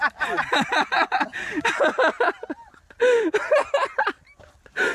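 Several people laughing hard in rapid bursts, with a brief pause about three seconds in.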